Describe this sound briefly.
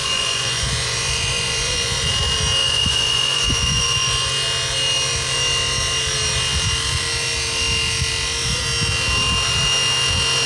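Small electric RC helicopter (XK K123) hovering: a steady high motor whine with the whoosh of its main and tail rotors, the pitch wavering slightly as it holds position. It is running on a repaired K110S receiver whose tail-motor power FETs had burnt out, and the owner finds it flies spot-on.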